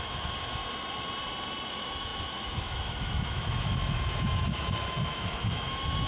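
FX052 electric RC helicopter flying overhead: a thin, steady whine from its motor and rotor that wavers slightly in pitch. Gusts of wind rumble on the microphone, growing stronger in the second half.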